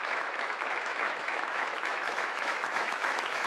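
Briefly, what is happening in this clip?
Sustained applause from a room of several dozen people clapping, steady and unbroken, at the close of a speech.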